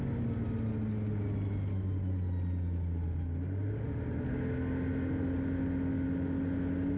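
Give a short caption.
Snowmobile engine running under way, its pitch falling as it slows and climbing again as it speeds up, several times over.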